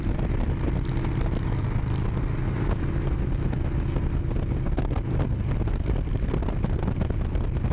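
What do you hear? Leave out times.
Harley-Davidson touring motorcycle's V-twin engine running steadily at highway cruising speed, a continuous low rumble mixed with road and wind noise.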